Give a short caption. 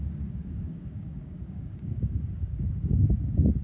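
Outdoor wind rumbling on the microphone.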